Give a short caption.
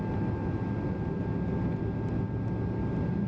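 Boeing 767-300 jet engines running at low power while the airliner taxis, heard inside the cabin over the wing: a steady rumble with two steady whining tones.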